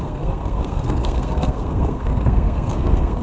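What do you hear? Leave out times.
Wind buffeting the microphone of a mountain bike rider's camera, mixed with the tyres and bike rattling over a gravel track.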